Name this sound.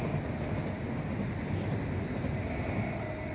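freight train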